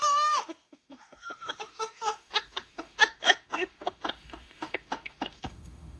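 A man laughing in a long run of short, separate bursts, starting about half a second in. Before it comes a brief wavering high-pitched cry.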